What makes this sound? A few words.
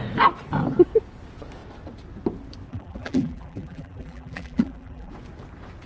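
puppy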